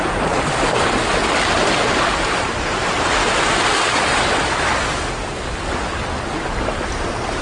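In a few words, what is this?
ocean waves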